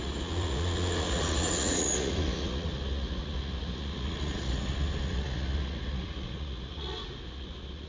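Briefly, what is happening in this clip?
Roadside traffic.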